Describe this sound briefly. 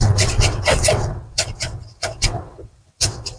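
Kitchen knife chopping coriander and curry leaves finely on a wooden cutting board.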